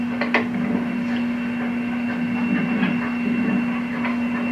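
Small steam locomotive moving slowly, its steam and exhaust heard faintly and thinly, as if played back through a television speaker, under a steady electrical hum. There are two sharp clicks about half a second in.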